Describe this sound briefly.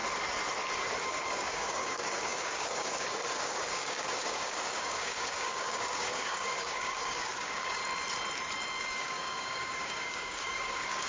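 Motorised LEGO train running fast on plastic LEGO track: wheels rattling over the rails and joints with an electric motor whirring.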